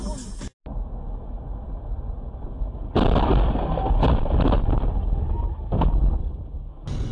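Dashcam recording from a moving car: engine and road noise, then, about two and a half seconds in, a sudden loud crash of a road collision with several sharp knocks, lasting about four seconds.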